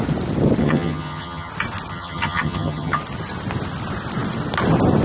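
Chopped onion sizzling in a hot cast-iron frying pan, a steady frying hiss with scattered sharp pops.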